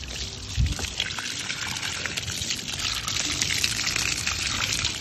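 Water from a garden hose nozzle spraying onto a dirt bike's plastic front fender and knobby front tyre, splashing and pattering steadily. There is a brief low thump about a second in.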